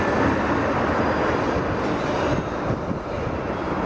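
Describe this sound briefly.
Freight train of black tank cars rolling steadily past at close range.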